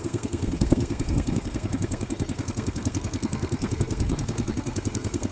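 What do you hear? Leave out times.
Small boat's motor running steadily under way.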